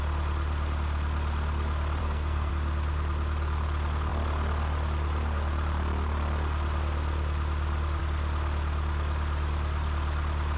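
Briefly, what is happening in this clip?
A steady low mechanical drone, unchanging in pitch and level throughout.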